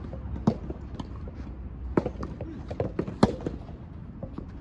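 Soft tennis rackets striking the rubber ball during a rally: a series of sharp pops at uneven intervals, loudest about three and a half seconds in, with fainter hits from neighbouring courts.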